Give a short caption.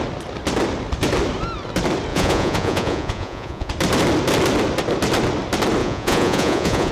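Fireworks display.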